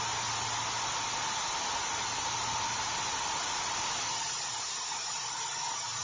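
Electric drill running steadily with a continuous whine as it bores into the base of a Hot Wheels die-cast car to take the base off. The level drops slightly about four seconds in.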